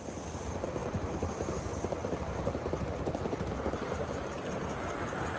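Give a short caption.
Gauge 1 model train running past close by.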